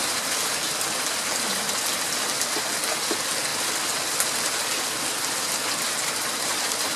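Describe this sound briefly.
Steady rain falling.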